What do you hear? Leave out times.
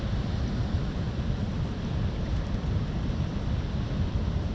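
Wind buffeting the microphone.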